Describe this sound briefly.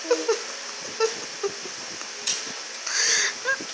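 A toddler sucking and smacking on a lemon wedge: a string of short, wet mouth clicks.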